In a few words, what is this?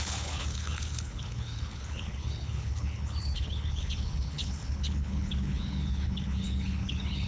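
songbird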